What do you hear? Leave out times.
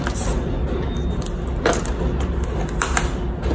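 Scattered light clicks and taps from handling on a tabletop as a craft knife trims a vinyl sticker and is set down, and the sticker pieces are peeled and pressed, over a low steady hum.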